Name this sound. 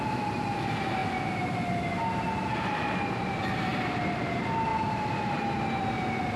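crane siren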